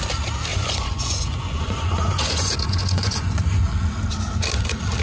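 Small-scale RC rock crawler (Hobby Plus CR18P EVO PRO) clambering over boulders: its tyres and chassis tick, scrape and clatter against the rock, with a sharper knock near the end, over a steady low rumble.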